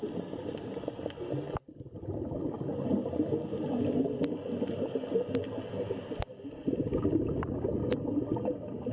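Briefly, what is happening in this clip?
Underwater ambience from a diving camera: a dense, muffled gurgling and bubbling water noise with a few sharp clicks.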